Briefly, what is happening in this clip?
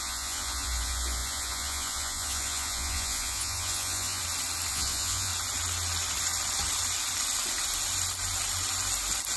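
Thinly sliced pork sizzling in a frying pan, the sizzle growing steadily louder as the meat starts to cook.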